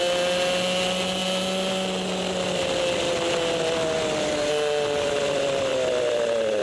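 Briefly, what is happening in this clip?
Race kart engine heard onboard at speed.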